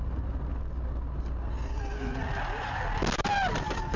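Steady road and engine rumble heard from inside a car, then tyres skidding and squealing in a sudden emergency and a quick series of sharp impacts about three seconds in: a road crash or near-collision.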